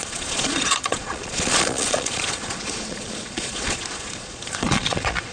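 Rifle fire on a fullbore target range: a sharp report about a second in, then two more half a second apart near the end, the first of those the loudest.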